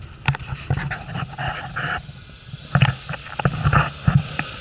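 Heavy, rapid panting breaths close to the microphone, mixed with crunching footsteps in snow.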